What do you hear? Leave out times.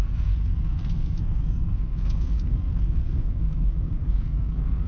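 Road noise inside a moving car's cabin on a wet road: a steady low rumble from the tyres and engine, with a few faint clicks.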